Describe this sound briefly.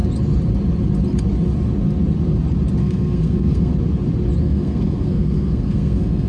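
Steady low rumble of an Airbus A321 cabin on the ground after landing, the plane taxiing with its engines at idle, with a steady hum and a few faint ticks and rattles.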